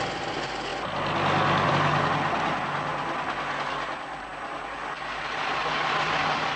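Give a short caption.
Double-decker bus engines running, steady and loud.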